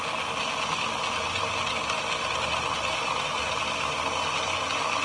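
Small ATV electric winch running steadily under battery power, paying out its cable as the motorcycle lift's bed lowers.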